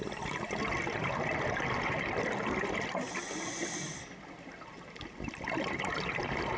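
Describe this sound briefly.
Scuba regulator breathing underwater.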